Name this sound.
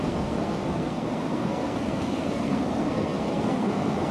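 ocean waves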